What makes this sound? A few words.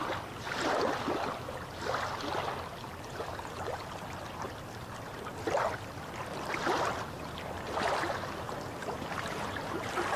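waves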